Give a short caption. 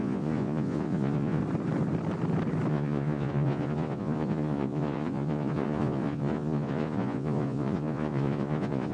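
Towing motorboat's engine pulling away under load.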